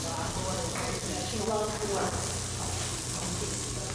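Garlic and red onion sizzling in olive oil in a pot, with a spoon stirring it. Faint voices are heard now and then.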